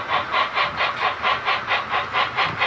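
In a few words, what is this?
model locomotive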